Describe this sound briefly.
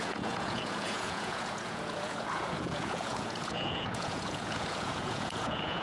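Wind buffeting the microphone and water washing along a sailing yacht's hull under way, with a few sharp knocks.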